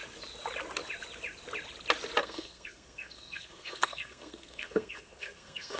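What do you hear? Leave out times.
Hollow green bamboo poles knocking and clattering against each other as they are laid side by side and lashed into a raft.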